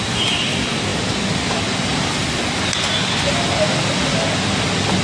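Steady outdoor background noise with a single sharp click about three seconds in, and a few faint, short high chirps.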